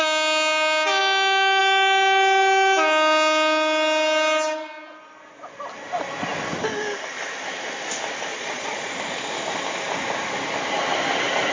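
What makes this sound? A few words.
train horn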